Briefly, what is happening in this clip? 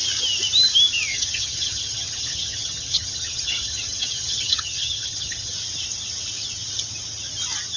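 Steady high-pitched chorus of insects.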